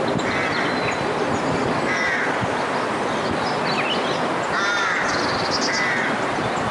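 Birds calling in about four or five short, harsh calls, the loudest a little past halfway, over a steady noise of wind.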